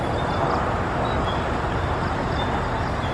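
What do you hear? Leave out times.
Diesel locomotive approaching slowly from a distance.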